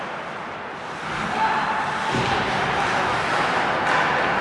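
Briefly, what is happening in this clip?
Ice hockey game noise.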